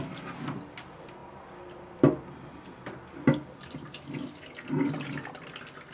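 Meat drippings poured from a foil-lined glass baking dish into a small bowl: liquid trickling with foil crinkling and small crackles as the dish is tipped. Two sharp knocks, about two and about three seconds in, are the loudest sounds.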